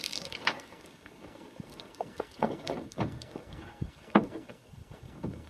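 Irregular knocks, bumps and light clatter from a canoe and its gear being handled, with one sharper knock about four seconds in.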